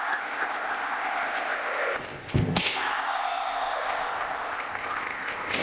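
Kendo fencers' drawn-out kiai shouts, each sliding down in pitch, broken about two and a half seconds in by the sharp crack and thud of a bamboo shinai strike. A few lighter clacks come near the end.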